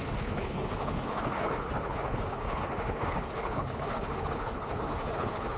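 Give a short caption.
Combine harvester's diesel engine running steadily under load as the machine is hauled out of the mud by a tractor on a tow cable.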